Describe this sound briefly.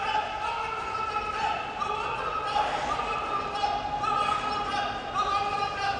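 Sumo referee's high, drawn-out calls of "nokotta" repeated without a break while the wrestlers grapple, starting just after the initial charge and echoing in a large hall.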